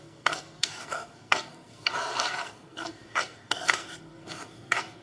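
A metal spoon stirring gram flour in ghee in a metal kadhai, scraping and knocking on the pan: sharp clicks roughly twice a second, with a few longer rasping scrapes.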